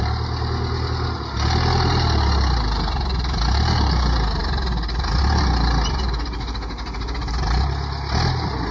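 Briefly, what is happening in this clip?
Ford farm tractor's diesel engine working under load as its front dozer blade pushes soil, the engine note rising and falling.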